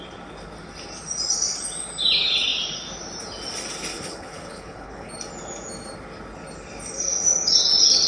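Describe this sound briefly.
Birdsong played back from a CatTV cat-entertainment video on an Amazon Echo Show's speaker: scattered bursts of high chirps.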